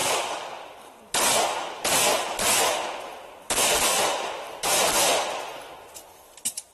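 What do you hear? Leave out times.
Open-division race pistol with a compensator and red-dot sight firing about fifteen shots at an irregular pace, some in quick pairs with pauses between as the shooter moves between positions; each shot is a sharp crack that fades out slowly.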